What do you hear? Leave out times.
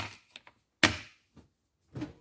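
Hard plastic knocks and clunks, about nine in all, as the lid of a plastic microwave cooking pot is fitted and pressed down into place and its lever handle is worked.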